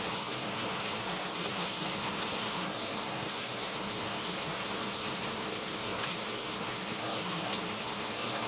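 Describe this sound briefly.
Steady, even rainfall pattering on a surface, with a faint steady low tone running underneath.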